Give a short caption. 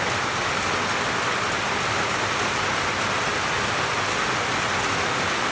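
Steady rain falling on leaves, heard from under a roof.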